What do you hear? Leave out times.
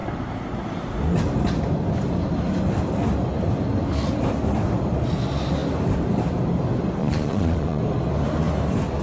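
Electric street trams on curved junction track: first a tram running through the junction with steady high wheel squeal over a rumble.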